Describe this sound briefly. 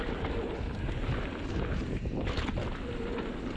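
Wind rushing over the microphone of a handlebar-mounted action camera on a mountain bike riding down a dirt trail, mixed with knobby tyres rolling on dirt and the bike clattering over bumps.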